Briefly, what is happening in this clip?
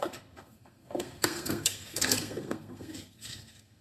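Hands handling a length of insulated electrical wire and plastic switch boxes: scattered light rustles, clicks and taps.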